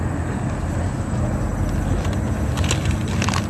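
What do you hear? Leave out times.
Steady low outdoor background rumble.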